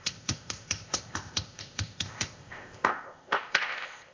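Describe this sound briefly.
Small hammer tapping a steel punch on a metal piece laid on a steel bench anvil.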